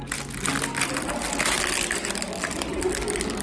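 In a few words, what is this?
paper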